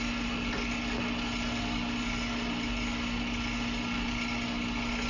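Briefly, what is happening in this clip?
Steady hum of a running shop motor, with a few short metallic knocks from a foot-operated brake-rivet machine setting rivets through a clutch lining into its steel plate.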